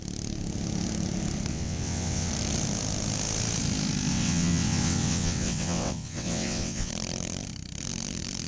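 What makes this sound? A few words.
go-kart engine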